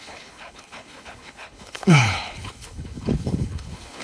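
A working dog panting in quick rhythmic puffs, heard mostly in the second half. About two seconds in, a short call that falls steeply in pitch is the loudest sound.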